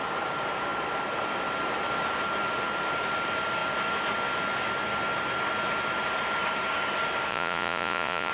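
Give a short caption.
Jet airliner engines running steadily: a constant rushing noise with a single high whine held throughout.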